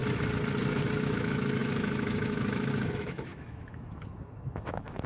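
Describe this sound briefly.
1975 Evinrude 15 hp two-stroke outboard motor running steadily.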